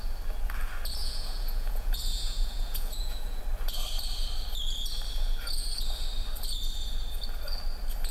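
Basketball being dribbled on a hardwood gym floor during one-on-one play, with sneakers squeaking sharply on the boards again and again.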